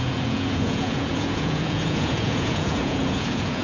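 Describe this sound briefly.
Mercedes-Benz OM-924 LA four-cylinder inline turbodiesel of an OF-1722M city bus running while the bus drives, its engine note shifting up and down in pitch, with steady rattling and clatter from the bus body.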